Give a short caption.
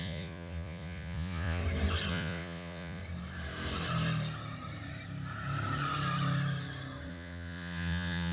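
A car doing donuts: the engine revving hard while the tyres squeal and skid.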